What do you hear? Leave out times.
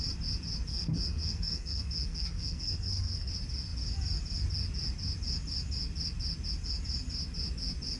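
Crickets trilling in a steady, high, evenly pulsing night chorus over a low rumble.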